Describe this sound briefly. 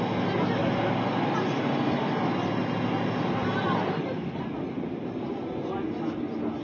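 DAF SB220 bus's diesel engine running hard under load, heard from on board, with a rising whine.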